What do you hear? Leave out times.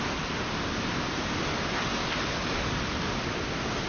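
Ocean surf breaking on rocks, a steady rushing noise, with wind rumbling on the microphone.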